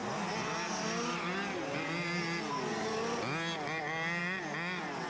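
Several large-scale radio-controlled F1 race cars' engines revving up and dropping off as they lap the track, their pitches rising and falling and overlapping.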